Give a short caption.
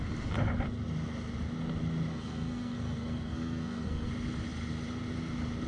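Jet ski engine running under steady wind noise on the microphone.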